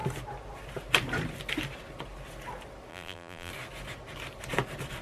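Scissors slicing through packing tape along the seam of a large cardboard box: scraping and tearing of tape and cardboard, broken by a few sharp clicks.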